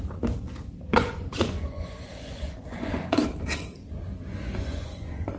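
Metal spoon clinking and scraping against the inside of an open tin can while scooping canned sweet corn: a few sharp clicks, the loudest about half a second in.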